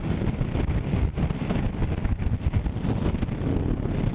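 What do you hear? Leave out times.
Kawasaki Z900 motorcycle running at highway speed, with wind noise on the microphone mixed into the engine's sound. It holds steady at the same level throughout.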